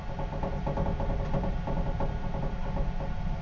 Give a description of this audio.
the resonance inside a window frame at the base of a mountain watchtower which also provided power to a ski-lift